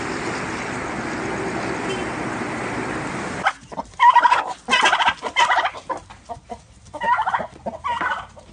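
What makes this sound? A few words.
chickens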